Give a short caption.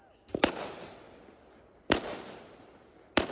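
Aerial fireworks bursting overhead.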